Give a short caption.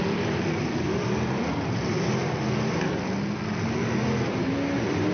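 Several demolition derby cars' engines revving over one another in the dirt arena, pitch climbing and falling again and again as the drivers throttle up and let off.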